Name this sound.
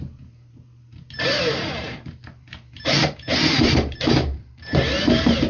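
cordless drill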